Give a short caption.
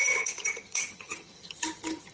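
Clinks and knocks of a metal airgun regulator being pushed into a greased air reservoir tube, metal against metal.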